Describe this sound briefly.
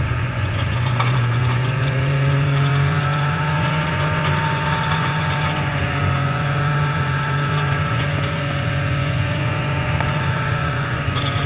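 Snowmobile engine under way.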